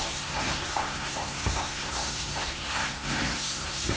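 Dog-wash spray nozzle hissing steadily as it sprays shampoo and flea-dip water onto a dog and a stainless-steel tub, with a faint pulse about three times a second.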